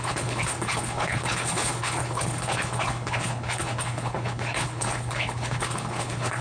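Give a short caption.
A chihuahua inside a zipped fabric dog stroller panting and scratching and pawing at the fabric and zippers, trying to get out.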